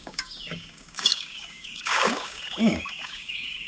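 Birds chirping in the background. A short splash of water comes about a second in, then a man gives two short exclamations falling in pitch, a little after two and three seconds in, as a fish is hooked.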